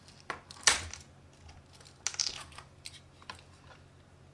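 A run of sharp clicks and taps as soldering tools are handled on a workbench. The loudest comes about a second in, and a quick cluster follows a little past two seconds.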